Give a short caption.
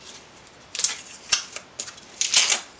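Blue painter's tape being peeled off a glued-up wooden piece and crumpled in the hands.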